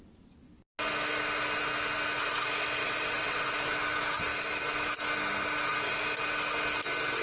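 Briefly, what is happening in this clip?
A few light knocks of wooden blocks being handled.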